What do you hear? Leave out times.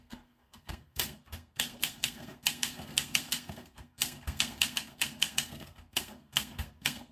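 Olympia SM3 manual portable typewriter.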